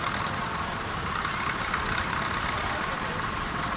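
Small vintage tractor engine running steadily as the tractor drives slowly past, with voices in the background.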